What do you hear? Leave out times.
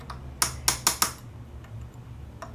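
Hammer tapping a punch against a scooter's steering-stem lock nut to tighten it.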